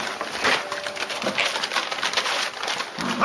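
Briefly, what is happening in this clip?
German shepherd puppies whimpering, with a few short rising squeals and a low coo-like whine, over a constant crackle of small clicks.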